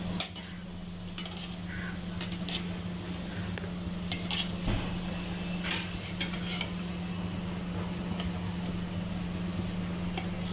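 Gulab jamun dough balls deep-frying in hot oil with a steady sizzle, while a perforated metal skimmer stirs and turns them, scraping and clicking against the nonstick pot every second or so. A steady low hum runs underneath.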